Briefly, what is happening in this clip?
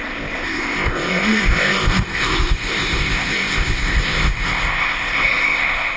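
Dirt bike engine being ridden hard, its pitch rising and falling again and again with the throttle, under a steady rush of wind noise on the bike-mounted microphone.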